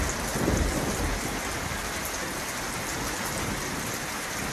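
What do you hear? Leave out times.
Steady rain falling.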